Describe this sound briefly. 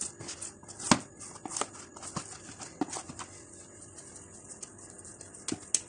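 Hands kneading soft flour dough in a plastic tub: irregular sticky slaps and squelches, with a few sharper clicks.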